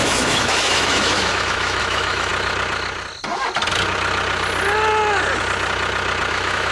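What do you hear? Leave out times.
A tractor engine runs steadily for most of the clip.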